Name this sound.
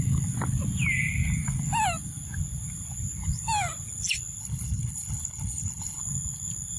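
bird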